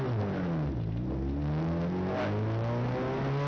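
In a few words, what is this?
car engine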